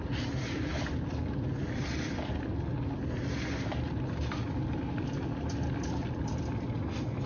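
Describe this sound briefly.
Hilife handheld garment steamer running steadily as it is passed over a hanging dress, a continuous even steam noise with a few faint ticks.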